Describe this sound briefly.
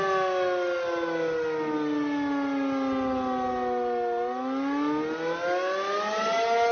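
P-50 rotating outdoor warning siren sounding the attack signal.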